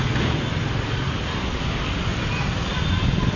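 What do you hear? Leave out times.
Steady road traffic noise, with vehicles passing close by and the sound swelling slightly as they go past.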